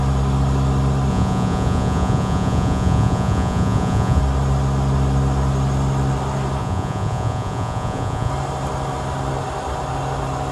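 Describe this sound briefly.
Cessna Caravan's single Pratt & Whitney PT6A turboprop engine and propeller, heard from inside the cabin, running steadily with a low propeller hum.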